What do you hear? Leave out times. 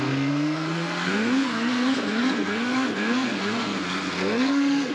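Snowmobile engine running under throttle as the sled crosses snow pillows. It starts low and steady, climbs in pitch.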